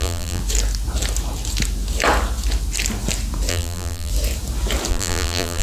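A spoon stirring julienned potato strips into thick besan (gram-flour) batter in a wooden bowl: faint, repeated soft scrapes and clicks, a few a second, with one sharper click about two seconds in.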